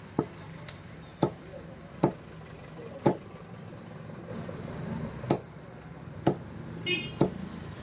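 Butcher's cleaver chopping raw chicken on a wooden chopping block: about ten sharp chops at irregular intervals.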